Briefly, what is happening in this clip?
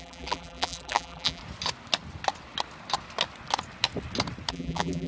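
A horse's hooves clip-clopping on hard pavement at a walk.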